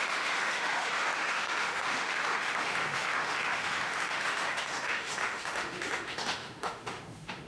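Audience applauding, dying away to a few scattered claps near the end.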